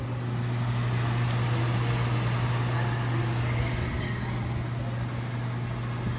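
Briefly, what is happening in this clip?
Floor-standing air conditioner running: a steady rush of air from its blower over a constant low hum.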